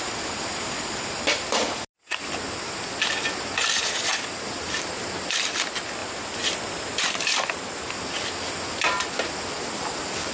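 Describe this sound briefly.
Insects droning at a steady high pitch.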